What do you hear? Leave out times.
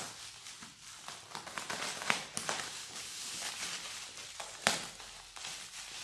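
Scissors snipping through bubble wrap and plastic packing wrap, with irregular crinkling and rustling as the plastic is pulled apart. Short sharp snaps stand out.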